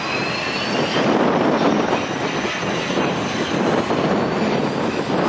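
Cessna 551 Citation II/SP business jet's twin Pratt & Whitney Canada JT15D turbofans running as the jet rolls slowly along the runway: a steady rumbling rush with a faint high whine that slowly rises in pitch.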